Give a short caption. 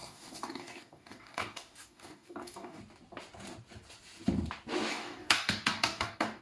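Wood being handled on a workbench: scattered clicks, taps and scrapes as a thin wooden strip is fitted into a plywood drum-shell jig.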